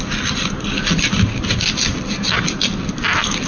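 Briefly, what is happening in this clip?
Knife filleting a whole pompano on a cutting board: a run of soft scrapes and small crunching clicks as the blade works through the flesh.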